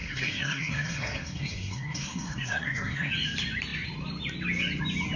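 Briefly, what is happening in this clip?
Several caged white-rumped shamas (murai batu) singing at once: dense, overlapping whistled phrases and sharp notes.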